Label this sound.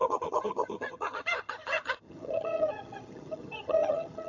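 animal calls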